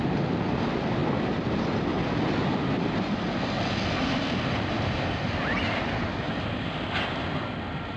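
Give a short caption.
Freight train of covered wagons rolling past close by, wheels clattering and rumbling over the rail joints. It fades as the last wagon draws away.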